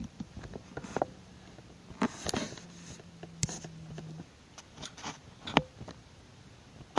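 Handling noise as plastic fashion dolls are moved by hand in grass: scattered clicks and short rustles, with a low steady hum that stops a little past halfway.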